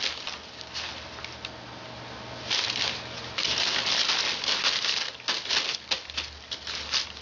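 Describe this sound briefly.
Two cats play-fighting: irregular scuffling and rustling as they wrestle and swat at each other, over a steady low hum.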